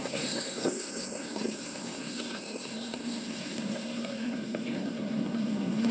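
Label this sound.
hammer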